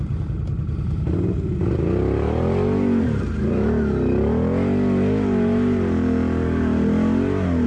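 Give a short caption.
ATV engine running.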